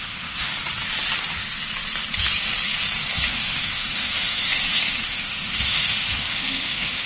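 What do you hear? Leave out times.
Seasoned fish fillets frying in oil in a stainless steel pan: a steady sizzle that swells and eases, with occasional light knocks and scrapes as a slotted spatula turns them. A steady low hum runs underneath.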